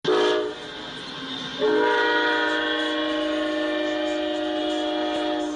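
Amtrak GE P42DC Genesis locomotive's multi-tone air horn: a short blast, then a long blast of about four seconds, several tones sounding at once. The locomotive is sounding for the grade crossing it is passing, the short-then-long ending of the standard crossing signal.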